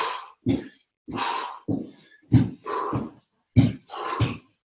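A man breathing hard from exertion: short, forceful panting breaths in and out, about eight in five seconds, in an uneven rhythm.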